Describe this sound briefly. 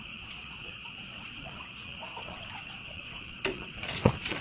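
A faint, steady, high-pitched chorus of night-calling animals at the water's edge, with scattered small clicks.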